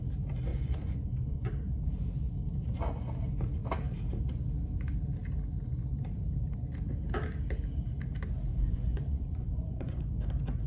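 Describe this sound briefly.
Sparse, irregular light clicks and taps of a screwdriver and wires being worked at the screw terminals of a plastic wall switch, over a low steady hum.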